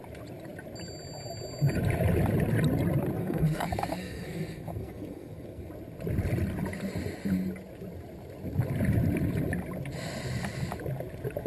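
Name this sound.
scuba bubbles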